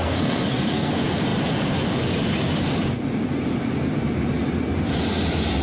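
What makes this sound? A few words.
siren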